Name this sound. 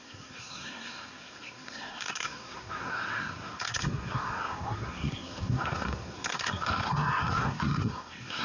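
wading birds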